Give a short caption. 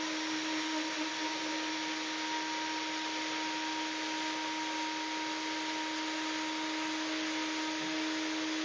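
A 6040 CNC router spindle runs at a steady high speed, humming with a held tone, while its fine bit cuts into wood with a continuous rasping hiss.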